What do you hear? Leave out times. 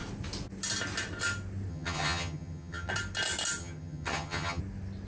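Scattered light metallic clinks and taps as cylinder-head bolts, washers and hand tools are handled and set on an aluminium cylinder head, over a faint steady low hum.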